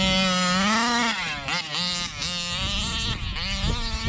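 Large-scale gas RC buggy's small two-stroke engine revving hard in a long rising pull, then blipped on and off in a string of short throttle surges.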